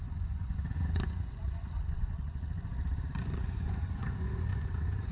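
Dirt bike engine idling in neutral, a steady low running, with a few brief clicks and other trail bikes running around it.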